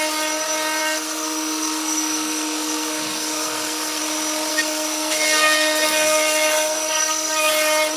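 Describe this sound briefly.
Table-mounted wood router running at a steady high whine, with rougher cutting noise in stretches as a red cedar board is fed across the bit.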